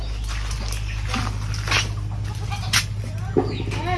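A few faint, short animal calls among light clicks, over a steady low hum.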